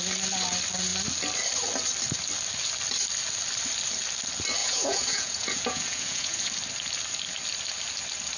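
Sliced onions sizzling in hot oil in a kadai, with a steady hiss, while a spatula stirs them, scraping and knocking against the pan now and then.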